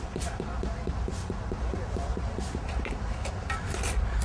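A hand tool tapping, about four light taps a second for two and a half seconds, then a few scattered knocks, while the concrete border of a paver driveway is being set.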